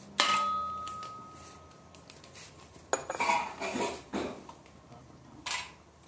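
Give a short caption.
Crabs being cleaned by hand over a steel tray: scattered cracks and clicks of hard shell and claws being broken apart, with clinks of shell and hands on the metal.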